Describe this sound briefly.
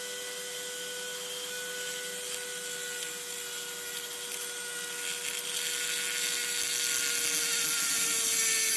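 Rotary tool (Dremel) running at speed with a steady whine, its 0.7 mm Proxxon cut-off disc grinding through the metal rails of an N-scale Peco Code 80 turnout.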